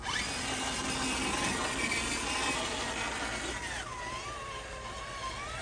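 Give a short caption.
Traxxas TRX-4 RC crawler's electric motor and geared drivetrain whining as it is driven, the pitch rising and falling with the throttle.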